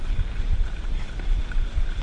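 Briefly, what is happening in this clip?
Mountain bike rolling over a dirt trail: a steady low rumble from the tyres and bike, with frequent small knocks and rattles as it rides over bumps.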